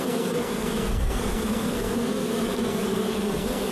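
Honey bees buzzing at a hive entrance: a steady, even hum from many wings. There is a brief low bump about a second in.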